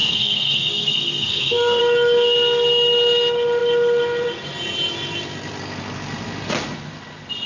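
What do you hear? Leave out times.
A car horn held in long, steady blasts.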